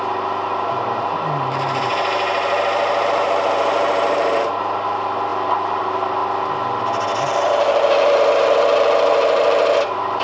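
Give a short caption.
A few clicks.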